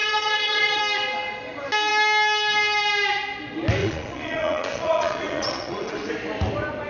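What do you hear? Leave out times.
Indoor basketball game: a ball bouncing on the hardwood court and players' shoes, with voices shouting.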